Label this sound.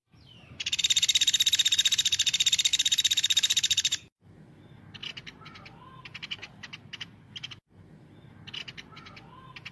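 woodpecker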